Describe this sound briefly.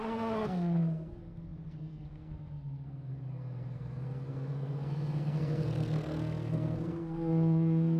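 Folkrace hatchback race cars on a dirt track pass one after another with their engines revving hard.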